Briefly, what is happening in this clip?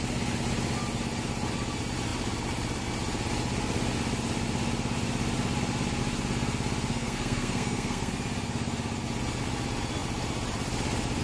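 Band sawmill's engine running at a steady speed, a constant mechanical hum with a fixed tone and an even low pulse, without rising or falling.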